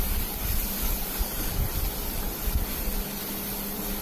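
Sliced onions, curry leaves and spice masala frying in a non-stick pan, a steady sizzle with a spatula stirring and scraping through it in soft, irregular knocks.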